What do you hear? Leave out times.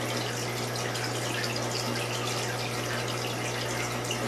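Saltwater aquarium's water circulation: steady trickling and dripping water over a low, steady hum.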